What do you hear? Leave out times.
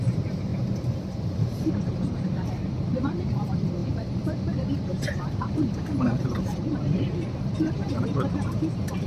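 Steady low hum of an airliner cabin.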